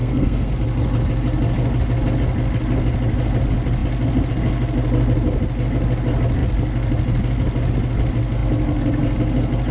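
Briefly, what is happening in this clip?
1957 Chevrolet Bel Air engine idling steadily, an even low hum that holds without revving.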